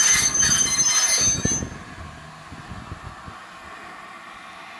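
Railway carriage wheels squealing with a loud, high, steady tone. The squeal cuts off about two seconds in, leaving only a quiet hiss.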